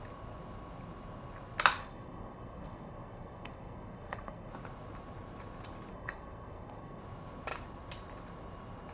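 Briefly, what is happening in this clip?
Scattered light clicks and taps of plastic and metal parts of a laser printer's fuser assembly being handled and unclipped by hand.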